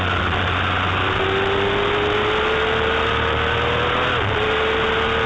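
Honda CBR250RR's 250 cc inline-four race engine heard onboard, its note climbing steadily under acceleration, with a sudden brief dip about four and a half seconds in as it shifts up a gear, then climbing again. Heavy wind rush over the microphone underneath.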